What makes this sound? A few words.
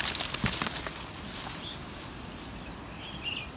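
grass rustling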